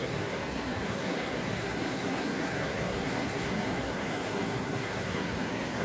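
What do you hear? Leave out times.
Fast mountain river rushing over rocks in rapids: a steady, loud rush of whitewater.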